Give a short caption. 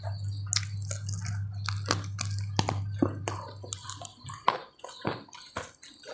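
A person chewing a mouthful of food with the lips closed: many small wet clicks and smacks from the mouth.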